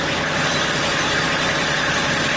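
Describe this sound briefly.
Kubota B2650 tractor's three-cylinder diesel idling steadily, freshly started from cold at freezing temperature with no block heater.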